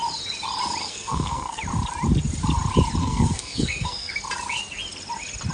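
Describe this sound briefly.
An African bush elephant feeding on a bush at close range.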